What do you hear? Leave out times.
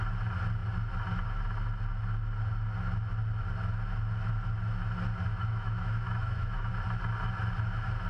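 The Ikarus C42 microlight's 100 hp Rotax 912 flat-four engine and propeller droning steadily in cruise flight.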